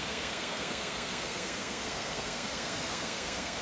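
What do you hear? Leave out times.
Waterfall and rapids in full flow, water rushing over rocks close by in a steady, loud, unbroken rush.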